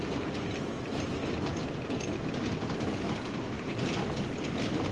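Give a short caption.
R179 subway car running at speed along elevated track, heard from inside the car: a steady rumble with irregular clicks of the wheels passing over rail joints.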